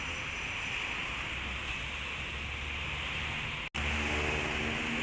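Steady outdoor street noise with a low rumble, broken by a sudden cut about three and a half seconds in, after which voices are heard.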